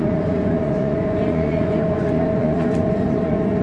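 Steady engine and road noise heard from inside a moving road vehicle, with a droning whine held at one pitch.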